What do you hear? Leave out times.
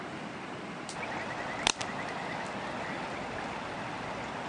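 Wood fire burning in a metal fire stand.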